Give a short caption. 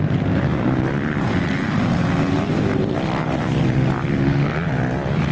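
Several motocross bikes' engines revving, their pitch rising and falling over one another as the riders work the throttle.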